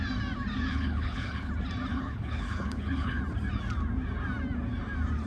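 Many birds calling over one another in a continuous, busy chatter of short harsh calls, over a steady low background rumble.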